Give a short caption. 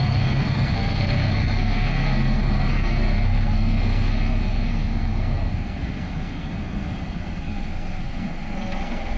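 A diesel-hauled passenger train pulling away.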